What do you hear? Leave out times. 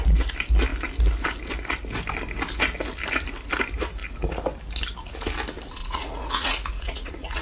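Close-miked biting and chewing of crispy fried chicken: a dense run of crackling crunches from the battered crust.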